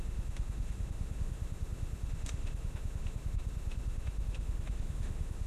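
Low rumble inside the cabin of a Jeep Compass 1.5 e-Hybrid, with a short run of light, evenly spaced ticks, about three a second, for roughly three seconds midway.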